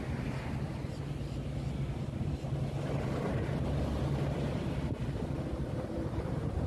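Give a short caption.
Ocean surf breaking and washing up the beach, mixed with wind buffeting the microphone.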